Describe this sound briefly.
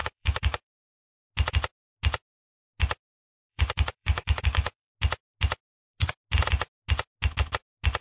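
Typing on a computer keyboard: rapid key clicks in bursts.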